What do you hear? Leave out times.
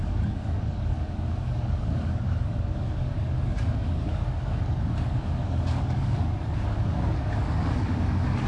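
A Willys jeep's engine running steadily with a low drone.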